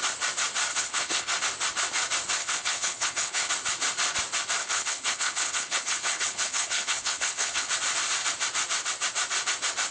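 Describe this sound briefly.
A Southworth duplex steam boiler feed pump runs in on less than 10 psi of steam.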